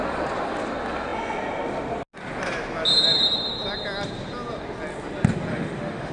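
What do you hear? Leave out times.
Murmur of players and spectators in a large indoor sports hall.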